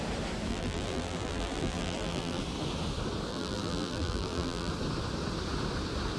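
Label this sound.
waterfall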